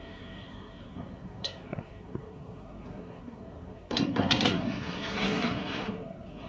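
A metal baking tray scraping and clattering as it is slid into a countertop electric oven along its rails, starting suddenly about three and a half seconds in and lasting about two seconds, after a few light clicks.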